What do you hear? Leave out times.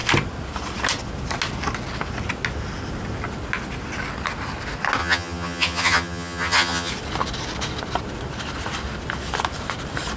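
Origami paper being folded and creased by hand: many short, crisp crinkles and crackles of the paper at irregular intervals, as it is turned over and its folds pressed flat.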